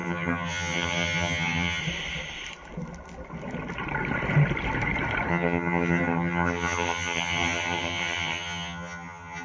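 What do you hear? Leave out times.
Scuba diver breathing through a regulator underwater: a hiss on each inhale.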